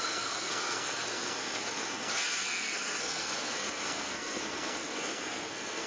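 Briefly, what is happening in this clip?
Metro-North electric multiple-unit commuter train rolling into the station and slowing to a stop, a steady rush from wheels and running gear.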